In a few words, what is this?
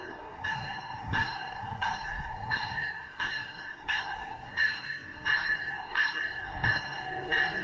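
bell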